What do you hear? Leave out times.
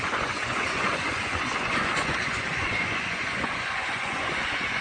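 Long Island Rail Road M7 electric multiple-unit train running past with a steady rumble and rush from its wheels on the rails.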